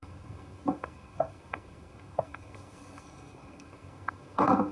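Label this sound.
stirring pot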